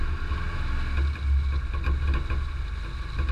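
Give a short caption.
Car driving on a dirt and gravel road: a steady engine note under heavy road rumble.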